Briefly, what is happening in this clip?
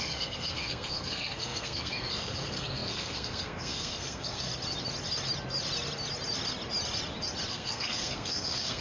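European starling nestlings begging from the nest cavity.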